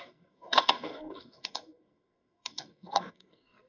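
Typing on a computer keyboard: a few short, irregular bursts of key clicks.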